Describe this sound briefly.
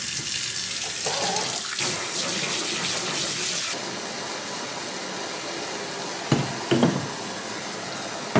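Kitchen faucet running into a sink of soapy water while glasses are rinsed under the stream, with a couple of light knocks.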